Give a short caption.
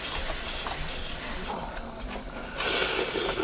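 Hot pot broth simmering with a steady hiss, under the sounds of hot food being eaten with chopsticks.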